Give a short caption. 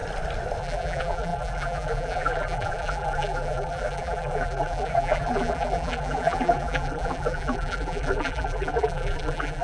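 Muffled underwater water noise picked up by a submerged camera: steady sloshing and bubbling with a low rumble and scattered faint clicks.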